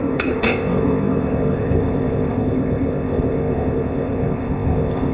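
A steady hum with a few held tones runs under chicken simmering in sauce in a frying pan. About half a second in come a couple of sharp clinks of cookware, then a wooden spatula stirs the pan.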